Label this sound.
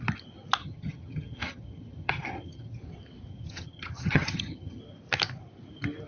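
slime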